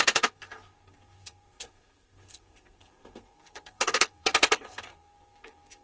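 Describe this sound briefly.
Sped-up sound of old wooden subfloor boards being pried up and knocked loose with a bar.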